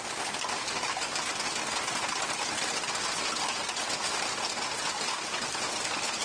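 Steady heavy rain from Hurricane Irene, drops pattering on surfaces, with no strong wind yet.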